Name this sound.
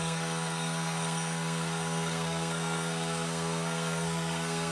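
vacuum cleaner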